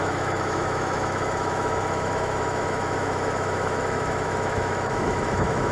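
RV generator engine running steadily at an even pitch, with a thin high whine over it, warming up after sitting unused for months. Its fuel line clamps have just been tightened to stop the air leaks that kept the fuel pump from holding its prime.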